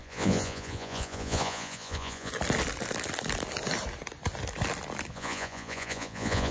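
Plastic poly mailer bag crinkling and rustling as it is handled and shifted on a wooden table, with one louder bump about half a second in.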